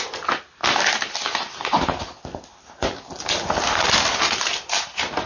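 Paper release sheet being peeled back and handled on a diamond painting canvas with double-sided-tape adhesive: irregular rustling and crinkling, with a sharper tick about three seconds in.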